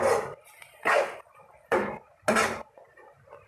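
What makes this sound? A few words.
ladle in wok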